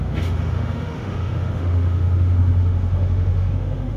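A low rumble that swells louder in the second half, with one sharp click about half a second in.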